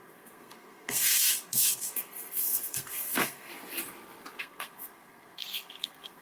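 Hands handling a white plastic essential oil diffuser: rubbing and scraping on the plastic base with scattered clicks and taps, a sharp knock about three and a half seconds in, then a few light ticks as the cover is set on.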